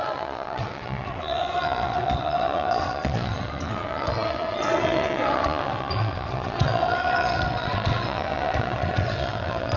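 Many voices of players and spectators echoing in a large gym, with a ball bouncing on the hardwood floor now and then.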